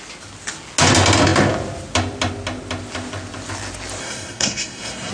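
Cold-rolled sheet-steel tool cabinet being shut: a loud metallic clatter about a second in, the thin steel ringing on for a few seconds, then smaller clicks and knocks as it is handled.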